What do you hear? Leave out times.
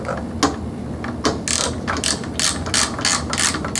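Ratchet wrench clicking in short runs while the bolts on the wheelchair battery terminals are tightened down, with scattered single clicks from handling the tool and parts.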